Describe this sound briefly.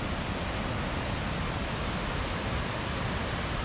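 Waterfall (Cascada de la Cueva) in full flow, white water falling over a rock ledge into a pool, heard close as a steady, dense rush of water that never changes.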